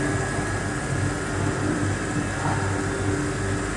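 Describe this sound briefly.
Wire-cut EDM machine running as it cuts a steel mould plate.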